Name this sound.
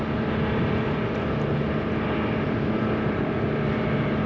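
engine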